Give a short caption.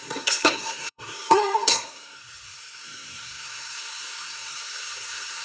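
Goat head meat sizzling as it fries in a metal pot, stirred with a metal ladle that scrapes and clinks against the pot again and again for most of the time.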